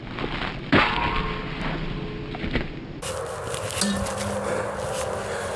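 A sharp knock about a second in, and a smaller knock about four seconds in followed by a brief low hum, over quiet outdoor background.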